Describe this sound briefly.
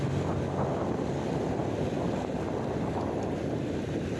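Wind rushing over the microphone on a moving motorcycle, with the engine running steadily underneath.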